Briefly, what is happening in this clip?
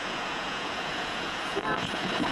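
Radio static hiss, as of a radio being tuned between stations.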